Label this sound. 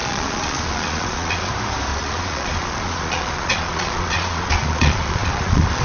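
spatula chopping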